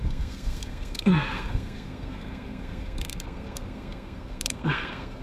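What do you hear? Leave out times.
Clutch pressure-plate bolts on a Ducati Monster 620 wet clutch being hand-tightened with a nut driver and socket: scattered light metal clicks and handling knocks.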